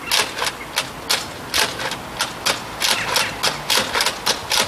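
Nerf Raider CS-35 pump-action dart blaster being rapidly pumped and fired: a quick, slightly uneven series of sharp plastic clacks, about three a second.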